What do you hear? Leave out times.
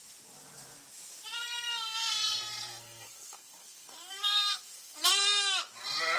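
Sheep, ewes and young lambs, bleating over and over: about a dozen short, quavering calls, most high-pitched and a few lower.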